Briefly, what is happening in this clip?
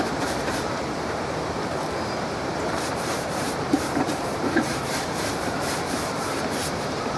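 A paintbrush being dipped in a tin of oil-based stain and brushed over a wooden box, heard as scattered light taps and clicks over a steady, quiet background hiss.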